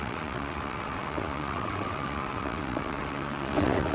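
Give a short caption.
Tsukuba Express TX-2000 series electric train heard from inside the car while running between stations: a steady rumble of wheels and rails with a faint motor whine that slowly rises in pitch.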